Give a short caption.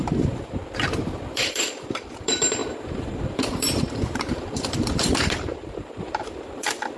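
Metal parts of a stripped-down Makita rotary hammer clicking and clinking as gloved hands handle its barrel housing, with stretches of rubbing handling noise.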